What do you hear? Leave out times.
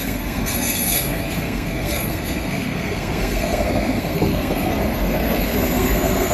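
The Ghan's stainless-steel passenger carriages rolling past close by.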